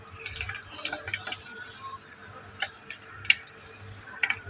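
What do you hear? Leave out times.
Besan pakora batter frying in a pot of hot oil: a steady high sizzle with scattered crackles and pops as more spoonfuls of batter go in.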